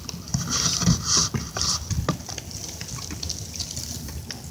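Water dripping and lightly splashing beside a plastic kayak as a smallmouth bass is held at the surface and let go, with a few short knocks in the first half.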